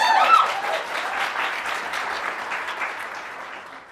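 Audience applauding, with a few whoops and cheers in the first second or so, dying away near the end.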